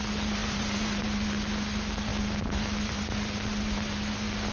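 Steady hiss and a low, even hum from an old film soundtrack, with a single click about two seconds in.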